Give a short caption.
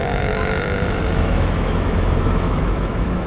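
City street traffic: a steady rumble and hiss of motor vehicles on a wet road.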